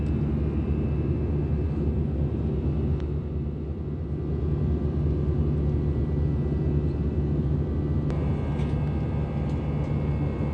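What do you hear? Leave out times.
Cabin noise of an Airbus A319 in flight, heard from a window seat beside the engine: a steady jet-engine drone with a low rumble and a whine of fixed tones.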